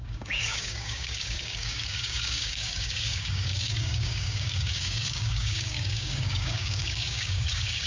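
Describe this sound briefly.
Pressure-washer spray gun jetting water onto a car wheel and tyre, a loud steady hiss of spray.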